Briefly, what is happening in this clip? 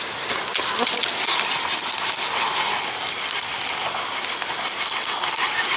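A cast with a spinning rod and reel.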